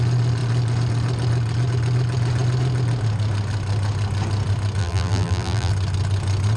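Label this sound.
car engine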